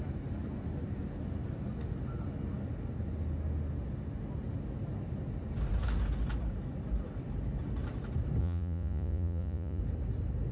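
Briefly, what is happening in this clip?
Airbus A320 cabin noise on final approach: a steady rumble of engines and airflow.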